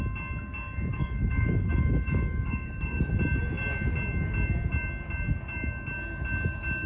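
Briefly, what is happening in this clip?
Wind gusting on the microphone.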